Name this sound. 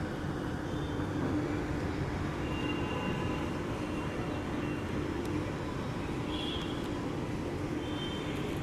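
background noise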